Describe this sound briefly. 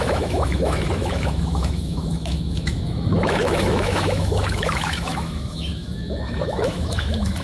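Muffled water sloshing and bubbling heard through a camera held underwater, with several bursts of bubbles from a scuba diver's regulator as she breathes out.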